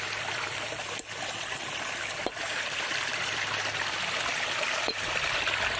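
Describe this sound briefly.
A large curved chopping knife striking through raw chicken into a wooden log block, about ten single sharp chops at uneven intervals. Under them runs the steady rush of a small stream.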